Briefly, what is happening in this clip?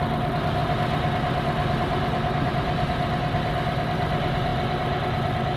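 Big articulated tractors' Cummins 903 V8 diesels running steadily.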